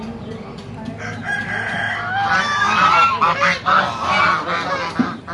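Poultry calling: a rooster crowing and domestic geese honking, starting about a second in and loudest around the middle.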